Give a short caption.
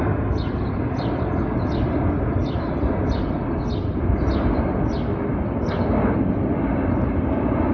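Jet airliner passing low overhead on final approach to land.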